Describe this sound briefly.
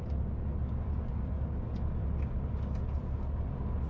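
MAN TGX 440 truck's straight-six diesel engine heard from inside the cab while driving, a steady low drone with road noise. Scattered light clicks and rattles come through over it.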